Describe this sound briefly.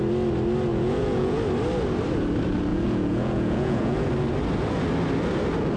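Dirt-track modified race car's V8 engine running laps, its pitch climbing and falling again and again as the throttle is opened and lifted.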